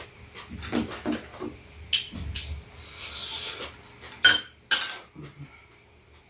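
Metal chopsticks and spoons clinking against bowls and a metal serving tray during a meal, with soft eating noises between. The loudest are two sharp clinks in quick succession about four seconds in.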